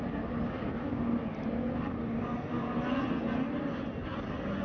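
Racing tunnel-hull outboard boat engines running flat out as the boats pass, a continuous drone that wavers up and down in pitch, over steady hiss.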